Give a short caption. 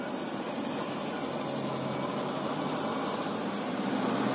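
Residential street ambience.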